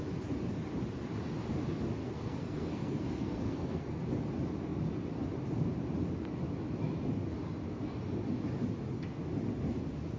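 Berlin U-Bahn train on the U8 moving along an underground station platform: a steady, loud, deep rumble of its wheels and running gear.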